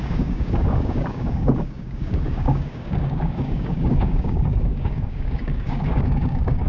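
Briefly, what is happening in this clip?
Wind buffeting the microphone in a steady low rumble, over water rushing and churning past the hull of a Mills 41 racing sailboat under sail, with irregular crackles of spray.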